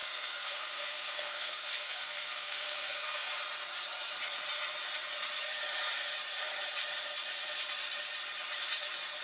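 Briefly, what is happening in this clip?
Wet-blasting (vapor honing) cabinet in operation: compressed air drives a slurry of fine glass bead and aluminum oxide from the blast gun onto a machined 6061 aluminum part. It makes a steady hiss, with a constant hum underneath.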